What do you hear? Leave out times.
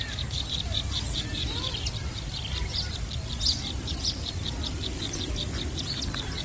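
Insects chirping steadily.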